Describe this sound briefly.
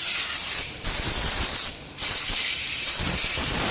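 Compressed-air blow gun blowing dirt off a pickup's rear leaf spring pack to clean it, in several loud hissing blasts.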